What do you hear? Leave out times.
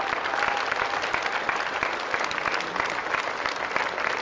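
Large crowd applauding.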